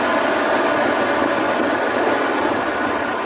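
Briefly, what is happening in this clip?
Kei truck's small engine running with steady tyre and road noise as it drives along, heard from down by the front wheel.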